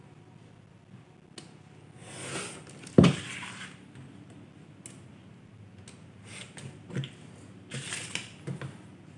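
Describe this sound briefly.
Cutter knife slicing a printed sticker sheet along a steel ruler on a board.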